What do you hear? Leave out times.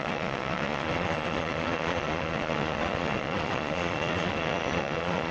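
CTA Bombardier 5000-series rapid-transit train rolling in along the platform as it enters the station: a steady noise of wheels on rail, with a faint steady whine over it.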